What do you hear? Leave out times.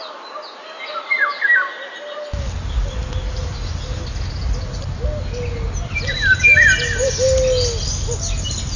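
Several birds chirping and calling, over a low call repeated many times.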